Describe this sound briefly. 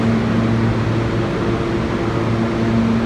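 Air-handling fans humming steadily, under a low drone and a higher tone that fades in and out.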